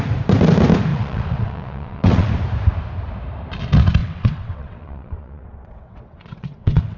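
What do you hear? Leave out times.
Daytime fireworks.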